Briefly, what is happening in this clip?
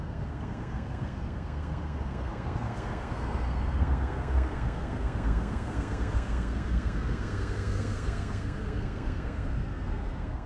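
City street traffic.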